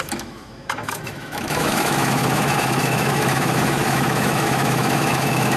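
HighTex 72600PLK2S heavy-duty cylinder-bed pattern sewing machine stitching a pattern through thick webbing for a big bag handle loop, starting about one and a half seconds in and then running at an even, steady speed. Before it starts, a few sharp clicks as the webbing is set in the work clamp.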